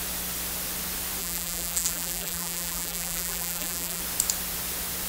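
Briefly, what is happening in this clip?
Computer mouse button clicks, heard as about seven quick pairs of faint ticks spaced irregularly, over near-silent room tone with a faint steady hum.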